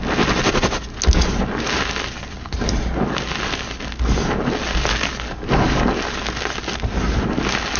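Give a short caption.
Dyed gym chalk crunching and crumbling in a run of irregular, powdery crunches, with a few sharper cracks standing out.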